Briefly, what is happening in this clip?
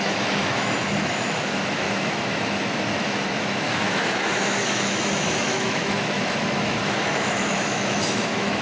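ATC CNC router cutting MDF.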